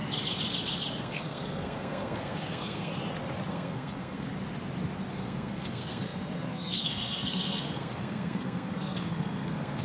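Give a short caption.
Birds chirping.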